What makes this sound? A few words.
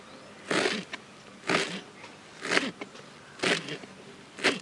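knife chopping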